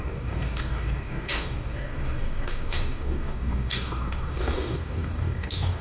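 Metal spoon clinking and scraping against a ceramic dish of rasmalai in milk syrup, about six sharp clinks spread out, with softer eating sounds between them.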